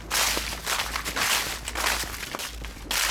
Kreuzberg, Dieffenbachstr. - Herbstlaub
16.11.2008 21:30, fußgänger, herbstlaub auf der strasse / pedestrian, autumn leaves on the street
Berlin, Deutschland